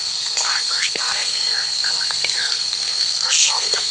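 A hunter whispering softly, with a hissy sound near the end, over a steady high-pitched whine.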